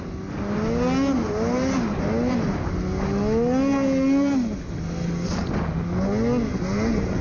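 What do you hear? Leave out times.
Polaris snowmobile engine, heard from on the sled, revving up and down over and over as it is ridden through deep powder.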